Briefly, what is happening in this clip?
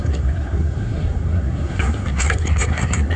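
A large dog crunching and chewing dry kibble from a steel bowl.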